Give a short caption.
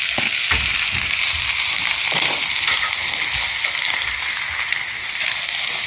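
Meat, onions and diced potatoes sizzling steadily in a saj pan over wood embers, with a wooden spoon stirring and scraping through them.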